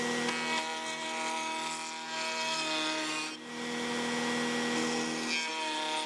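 Table-mounted router running with a bearing-guided bit, cutting along the edge of a maple board: a steady whine with cutting noise. It starts suddenly just after the beginning and dips briefly twice as the workpiece is shifted.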